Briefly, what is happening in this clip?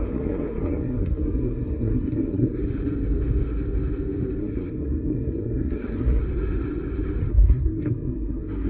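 Wind buffeting the microphone and tyre rumble of a bicycle riding on an asphalt path.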